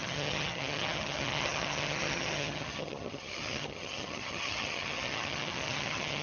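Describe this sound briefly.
Airbus A321 jet engines on approach and landing: a loud, steady jet noise.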